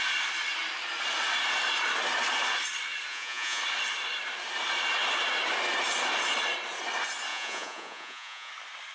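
Virgin Class 390 Pendolino electric train passing at speed close by, a loud rushing of wheels and air that swells and eases as the coaches go past. It falls away about seven and a half seconds in as the last coach clears.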